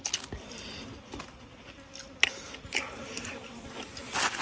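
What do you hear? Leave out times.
A person close to the microphone chewing and biting mouthfuls of sticky rice and cooked meat, with many small crunches and clicks.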